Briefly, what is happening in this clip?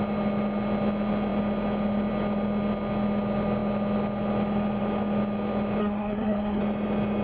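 Helicopter in flight heard from inside the cabin: a steady drone of engine and rotors with a strong low hum, unchanging throughout.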